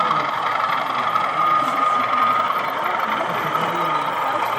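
Model diesel trains running on an exhibition layout: a steady engine-like drone with a thin constant whine, over the murmur of background chatter in a busy hall.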